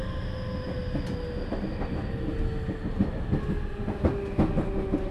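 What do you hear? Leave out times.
Tokyu 5000 series electric train heard from on board: its Hitachi IGBT VVVF inverter and traction motors whine in several tones that fall steadily in pitch as the train brakes and slows, over running rumble and wheels clicking over rail joints.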